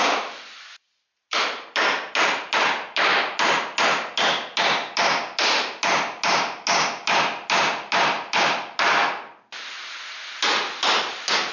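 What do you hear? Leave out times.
Claw hammer driving nails into reclaimed wooden wall boards.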